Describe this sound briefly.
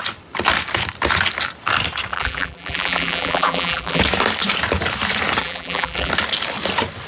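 Slime being handled by hand, crackling and crinkling: a crusted iceberg slime crackling densely as fingers press through its crust.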